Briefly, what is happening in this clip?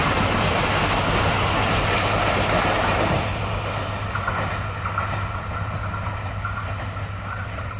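Pakistan Railways HGMU-30 diesel-electric locomotive at the head of an express passing through a station at speed: its engine drones as it approaches, it sounds two long horn blasts.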